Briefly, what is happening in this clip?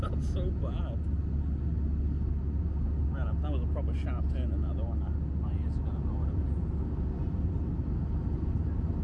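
Steady low rumble of an Airbus A320-family airliner's cabin in flight, the engine and airflow noise heard from a seat over the wing. Indistinct voices of nearby passengers come and go in the background.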